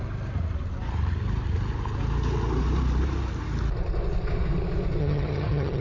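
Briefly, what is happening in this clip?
Honda Activa 125 scooter's single-cylinder four-stroke engine running as the scooter is ridden off-road over gravel and mud, heard as a steady low rumble.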